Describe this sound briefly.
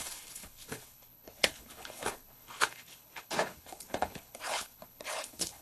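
Trading card packs and their wrappers being torn open and crinkled.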